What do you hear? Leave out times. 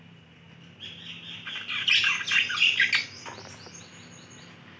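Budgerigars chirping: a few short bright chirps in separate bursts.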